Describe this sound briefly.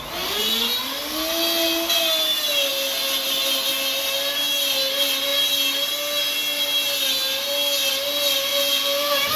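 Plunge router with a 1/4-inch straight bit spinning up and cutting a curved line through plywood.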